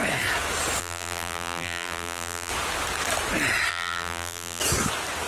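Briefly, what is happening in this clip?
Eating roast meat: sharp clicks and crunches of crispy skin and wet chewing and smacking noises in several bursts.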